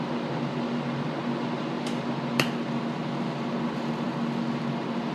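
Steady fan hum, with a faint click and then a sharp snap about two and a half seconds in as a TIG welding arc is struck to tack a motorcycle shift shaft.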